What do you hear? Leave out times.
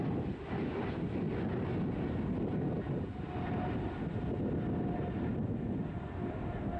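Boeing 777 twin-engine jet airliner climbing out at takeoff thrust: a loud, steady, rough engine roar with a faint whine that slowly drops in pitch as the aircraft moves away.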